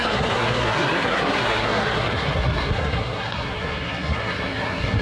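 Small waves washing onto a rocky, pebbly shore: a steady rush of surf that swells in the first couple of seconds, with low wind rumble on the microphone underneath.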